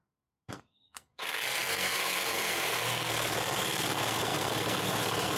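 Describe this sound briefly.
A few scattered clicks and knocks of handling.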